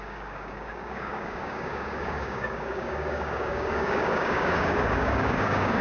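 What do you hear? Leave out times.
A Ford Ranger Wildtrak 4WD pickup's engine working hard as the truck ploughs through a deep water-filled mud bog, its 33-inch mud tyres churning and splashing mud and water.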